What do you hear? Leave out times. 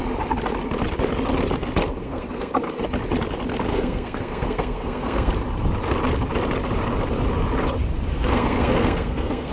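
A 2021 Specialized Stumpjumper Evo mountain bike rolling fast down dry dirt singletrack: tyres crunching over dirt and loose stones, with frequent short knocks and rattles from the bike over bumps. Steady wind rumble on a chest-mounted action camera's microphone underlies it.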